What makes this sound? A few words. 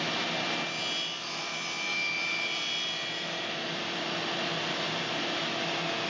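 table saw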